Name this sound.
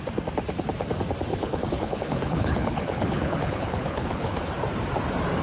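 fishing reel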